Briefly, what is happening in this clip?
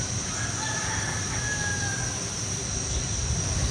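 Outdoor ambience: a steady high-pitched insect drone.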